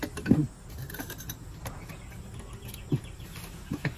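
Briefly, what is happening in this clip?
Irregular small clicks and taps of hands and a tool working on a motorcycle's exhaust fittings.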